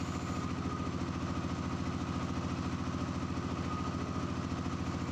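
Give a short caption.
Small single-cylinder engine of a plastering machine running steadily at an even speed.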